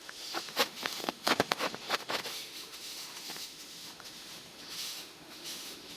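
Handling noise from a phone being swung about: a quick flurry of sharp clicks and knocks about a half to two and a half seconds in, over faint outdoor background.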